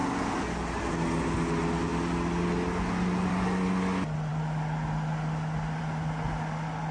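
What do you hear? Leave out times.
McLaren 675LT Spider's twin-turbo V8 sports-car engine.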